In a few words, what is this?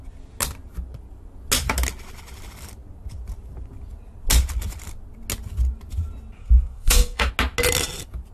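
tazo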